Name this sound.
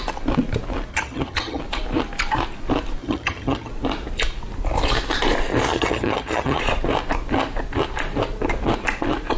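chewing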